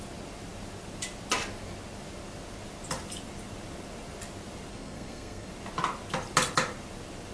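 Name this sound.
ladle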